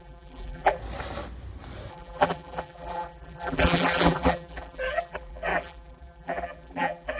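Domestic rabbit making short, high calls while being stroked: a couple in the first half, then a quick run of them in the second half. A loud rustle about three and a half seconds in.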